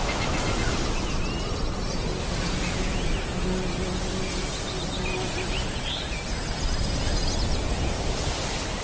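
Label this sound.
insects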